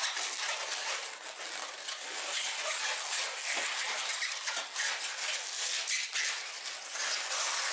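A thin 160 latex modelling balloon being twisted into a series of small sections, with continuous rubbing and squeaking of the rubber against itself and the hands.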